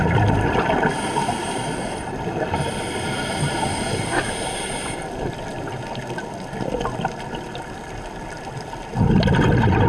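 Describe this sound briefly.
Underwater water noise picked up by a submerged camera.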